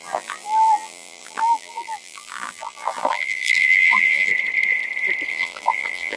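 Field hockey match ambience: scattered faint clicks and two short distant calls in the first couple of seconds, then a single sharp crack just before four seconds in, after which a steady thin hiss sets in.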